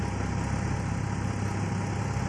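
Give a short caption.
Tractor-driven multicrop thresher running under load: a loud steady drone of the tractor engine and the spinning threshing drum and fans, with a thin steady whine above it.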